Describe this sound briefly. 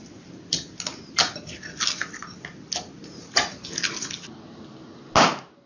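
Slime squeezed and kneaded by hand in a plastic bowl: irregular sticky clicks and pops of trapped air being squashed out.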